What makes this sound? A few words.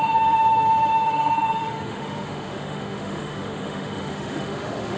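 train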